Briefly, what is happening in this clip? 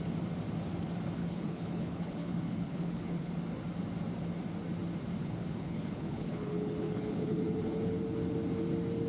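Jet airliner engines and cabin noise heard from inside the passenger cabin as the plane taxis onto the runway.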